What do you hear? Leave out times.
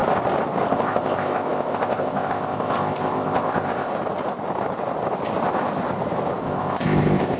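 Storm wind of up to about 50 knots blowing across a moored sailing yacht's deck and rigging, buffeting the microphone in a loud, steady rush with no let-up.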